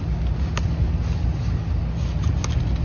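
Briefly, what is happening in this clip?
A knife cutting through a thick broccoli stalk at harvest: a few short, sharp crunching clicks.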